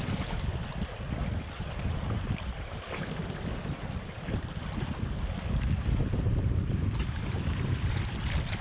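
Wind buffeting the microphone in gusts, a heavy low rumble, over the wash of sea on the rocks.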